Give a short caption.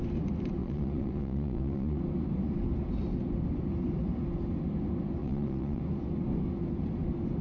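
Cabin noise of an Airbus A321 taxiing on the ground: the steady rumble and hum of its CFM56 turbofans at idle thrust, with light clicks and rattles from the airframe as it rolls along the taxiway.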